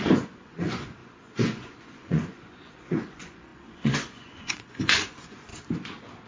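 Footsteps walking across a room, an even stride of about one step every three-quarters of a second, with a couple of sharper clicks in the middle.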